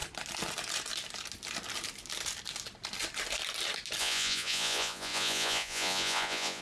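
Foil trading-card booster pack crinkling in the hands as it is torn open, a continuous run of sharp crackles.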